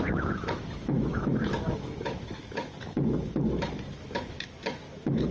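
Rifle drill by a squad: boots stamping on paved ground, mostly in pairs, and rifles slapped and snapped between movements, making a run of sharp clicks and heavy thuds.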